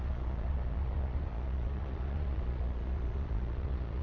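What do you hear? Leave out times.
Agusta A109 twin-turbine helicopter running on the ground with its rotors turning: a steady turbine whine over a continuous low rotor drone.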